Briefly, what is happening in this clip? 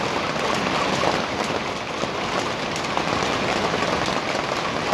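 Hailstones falling hard on the street and parked cars.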